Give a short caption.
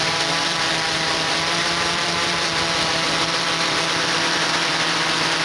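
Multirotor camera drone's propellers and motors running in flight: a steady whine with a hiss of rotor wash, its pitch wavering slightly as the motor speeds change.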